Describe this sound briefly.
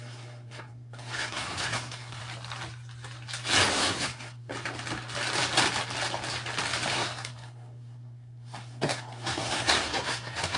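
Paper mailer bag rustling and crinkling in bursts as items are dug out of it, with small cardboard boxes knocking as they are handled, over a steady low hum.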